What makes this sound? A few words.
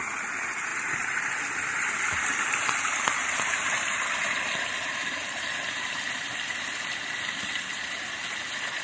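waterfall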